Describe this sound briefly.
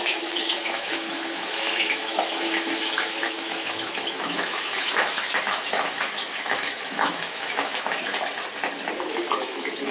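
Potato pieces deep-frying in hot mustard oil in an aluminium kadai: a steady, loud sizzle with many small crackles and pops.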